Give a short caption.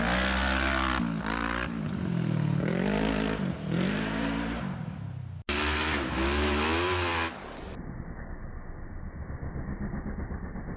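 Off-road go-kart with a Kawasaki Ninja 650 parallel-twin motorcycle engine, revving up and down over and over as it is driven.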